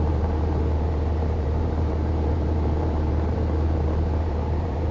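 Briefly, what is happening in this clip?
Cessna 172N's four-cylinder Lycoming engine and two-blade propeller in level flight, a steady low drone heard from inside the cabin.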